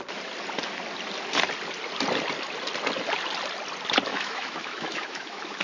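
River water rushing and splashing, with a few sharper splashes standing out.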